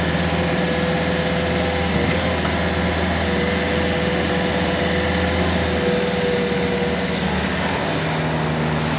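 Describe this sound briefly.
Bobcat S650 skid-steer loader's diesel engine running steadily as the machine drives about, its revs shifting slightly now and then.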